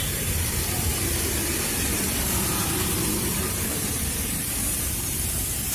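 Garden sprinkler head spraying water, a steady hiss, with a brief high chirp near the end.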